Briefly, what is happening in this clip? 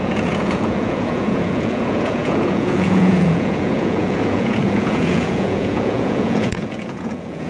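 Miniature ride-on train running along its track: a steady rattling clatter of wheels and cars.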